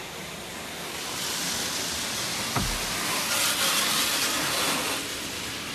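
Automatic car wash spray washing over the car, heard from inside the cabin: a hiss that builds about one and a half seconds in, is loudest in the middle and then fades. A single thump about two and a half seconds in.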